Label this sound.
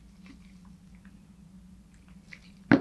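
ink bottle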